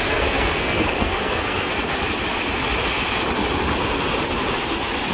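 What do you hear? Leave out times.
Ocean surf breaking and washing up a beach: a steady rush of water.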